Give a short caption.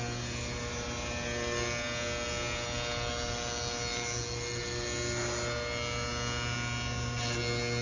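CNC tenoning machine running with a steady motor hum.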